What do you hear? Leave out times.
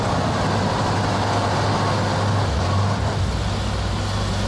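Heavy diesel truck engines working under load in a tug-of-war between a KrAZ army truck and a KAMAZ dump truck.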